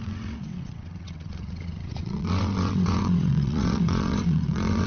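Yamaha TT-R90's small four-stroke single-cylinder engine under a rider: running fairly steadily at first, then from about halfway louder, revving up and dropping back several times as the throttle is worked.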